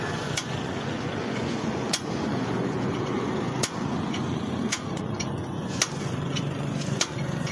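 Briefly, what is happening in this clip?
Gas cutting torch hissing steadily as its flame works on a seized truck wheel hub nut.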